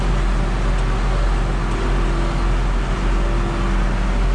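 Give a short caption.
Steady, unbroken drone of farm machinery engines running under load while corn is chopped for silage and blown into a wagon, heard from inside a tractor cab.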